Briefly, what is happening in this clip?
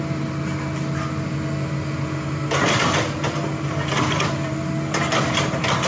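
Hitachi crawler excavator's diesel engine running steadily, with scattered knocks and creaks from its tracks and bucket as it works and moves over the muddy ground.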